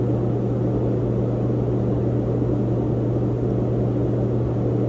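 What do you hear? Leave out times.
Steady low hum with a hiss over it: constant room background noise from a running machine.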